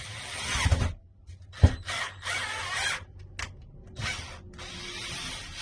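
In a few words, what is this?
drill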